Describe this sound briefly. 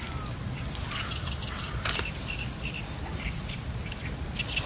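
Steady high-pitched drone of insects in a summer lotus pond, with short chirping trills that come and go.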